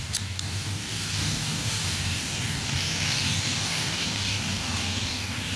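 A car passing by: a faint hiss of tyre and road noise that builds over the first couple of seconds and fades toward the end. One small click comes just after the start as the quick-release mount is slid into place.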